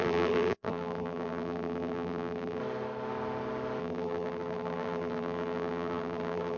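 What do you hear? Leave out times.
Aerochute powered parachute's engine and propeller droning steadily in flight, at one even pitch.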